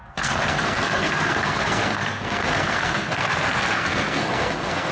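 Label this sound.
firecrackers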